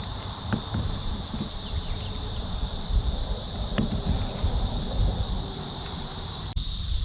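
Steady high-pitched drone of insects, with a few low knocks and thumps from the boat.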